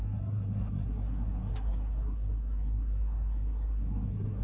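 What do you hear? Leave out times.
Cessna 310's twin piston engines running at low taxi power, a steady low drone heard inside the cockpit.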